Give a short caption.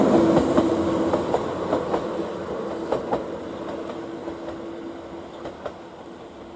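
Electric train, a stainless-steel commuter car, passing on the rail line: it grows steadily louder.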